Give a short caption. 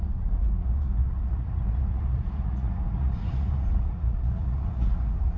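London bus engine running with a steady low rumble, heard on board.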